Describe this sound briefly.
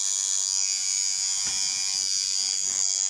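Tattoo machine buzzing steadily as it lines a tattoo.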